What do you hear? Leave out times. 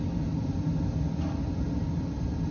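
2019 Carrier Performance Series gas furnace starting a heating cycle. The draft inducer motor runs with a steady whine.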